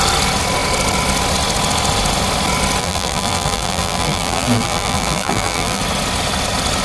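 Seat Ibiza 1.2 TSI four-cylinder petrol engine idling steadily under the open bonnet, with a couple of brief light clicks about four and a half and five and a half seconds in.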